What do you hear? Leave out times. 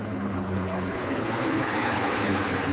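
Steady drone of racing motorcycle engines running on the circuit during the race, with a few sharp faint clicks over it.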